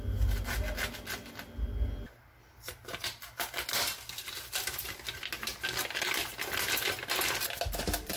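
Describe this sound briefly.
Food-prep sounds on a wooden cutting board: scattered knife taps and chops as vegetables are cut and handled.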